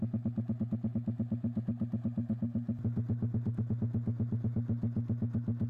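Suzuki Raider 150's single-cylinder DOHC four-valve engine idling steadily, its exhaust giving a fast, even beat of about ten pulses a second.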